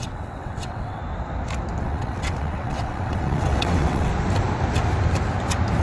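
Multitool knife blade scraping and shaving the end of a green-wood stick: a string of short, irregular scratchy clicks. Under it a low background rumble slowly grows louder.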